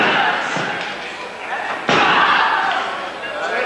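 Two heavy slams on the wrestling ring, about two seconds apart, each echoing through the hall, as a wrestler stomps down at an opponent lying on the mat.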